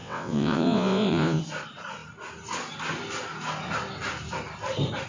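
Black Labrador puppy panting and snuffling close by, with a short whine about half a second in.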